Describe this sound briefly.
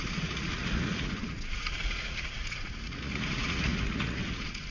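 Wind rushing over the microphone of a ski-mounted or helmet camera while skiing downhill, with skis scraping over packed snow.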